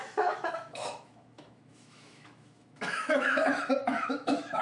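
A man coughing and gagging on a bite of pickled pig's foot. A burst of coughs comes at the start, then about three seconds in a longer run of retching sounds into a trash can.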